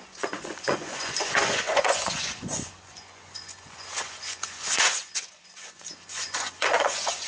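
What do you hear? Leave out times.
Street hockey shots.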